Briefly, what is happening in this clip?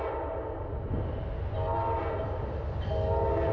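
Amtrak P42DC locomotive's horn sounding a long blast, a short one, and a final long blast, the crossing-signal pattern.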